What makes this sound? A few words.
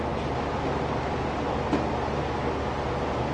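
light fixture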